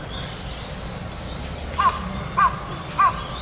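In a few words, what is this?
crow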